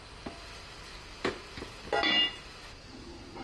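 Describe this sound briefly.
A few light knocks.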